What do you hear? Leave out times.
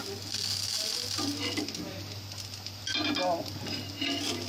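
Metal spatula scraping and clinking on a hot iron tawa as roasted semolina snacks are pried up and lifted off, with light sizzling of oil from the pan just taken off the flame.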